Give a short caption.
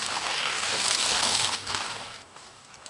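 Water pouring and splashing from a wire basket of netted minnows being emptied into a floating holding crib.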